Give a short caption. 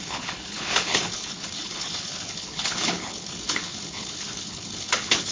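Drivetrain of a Giant ATX 830-S mountain bike with Shimano Altus gearing, cranked by hand with the rear wheel spinning off the ground.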